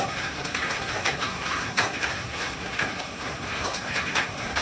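Rain and sleet falling on a tin roof: a steady patter of drops on the metal, with irregular sharper taps and ticks from sleet pellets and heavier drops, the loudest about two seconds in.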